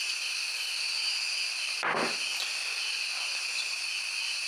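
Steady high chirring of crickets in the background, with a single loud knock about two seconds in: the glass bowl of gravy set down on the wooden table.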